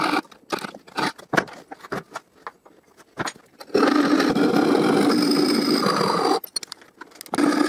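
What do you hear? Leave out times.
Marquetry (fret) saw cutting aluminium sheet.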